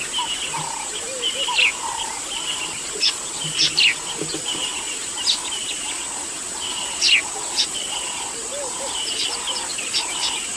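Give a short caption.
Night chorus of calling animals.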